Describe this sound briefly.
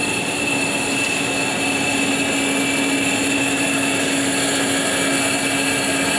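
Steady machine noise beside blazing casting furnaces: a motor running evenly with a constant low hum and a high whine over a broad rushing sound.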